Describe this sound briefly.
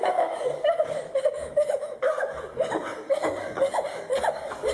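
A child laughing in one long fit of short, repeated bursts.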